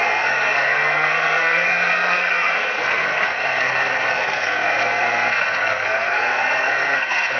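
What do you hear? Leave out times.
Onboard sound of a WLtoys 104001 1/10 electric RC buggy driving: its motor and drivetrain whine rises and falls in pitch as it speeds up and slows, over a steady rumble and clatter of tyres on rough concrete.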